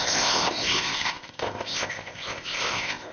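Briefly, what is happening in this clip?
Radio-controlled monster truck driving hard on dirt: its electric motor and gears whine, rising and falling in pitch with the throttle, over the scrabble of the tyres.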